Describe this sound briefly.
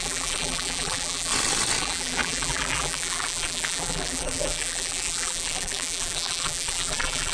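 A redwood model house burning as an open fire, with a steady crackling and hissing of the flames and embers.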